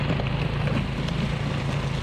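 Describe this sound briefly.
Troy-Bilt Storm 2410 two-stage snowblower's Powermore single-cylinder engine running steadily under load as the auger and impeller throw snow.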